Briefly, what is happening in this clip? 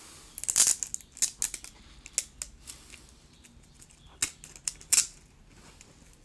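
Hard clear plastic packaging case of an iPod shuffle being handled and opened: irregular sharp plastic clicks, crackles and scrapes.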